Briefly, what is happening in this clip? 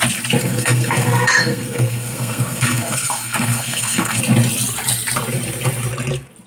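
Kitchen tap running into a stainless steel bowl while hands swish and rub peeled shajikan pieces in the water, with scattered knocks and clinks.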